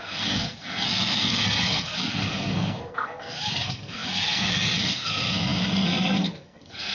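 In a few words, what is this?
robot motors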